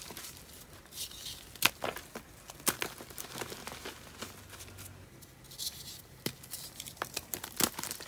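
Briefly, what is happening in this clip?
Dried reformed gym chalk being crushed by hand: a crumbly crunching and powdery crackle, with a sharp snap now and then as pieces break off.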